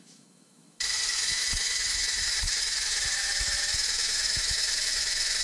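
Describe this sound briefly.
Cordless drill with a 1/4-inch bit drilling out a stripped transmission pan bolt hole, running steadily under load.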